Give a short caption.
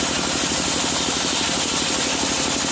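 Stationary diesel engine running steadily and driving a circular saw blade that rips medang timber lengthwise into beams.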